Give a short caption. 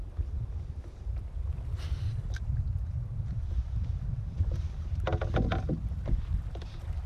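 Wind buffeting the microphone of a camera mounted on a canoe, with water lapping against the hull on a choppy lake.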